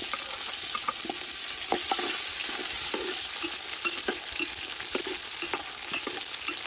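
Shallots and lemongrass sizzling in hot oil in a large aluminium pot, a steady hiss, while a metal ladle stirs them, knocking and scraping against the pot many times.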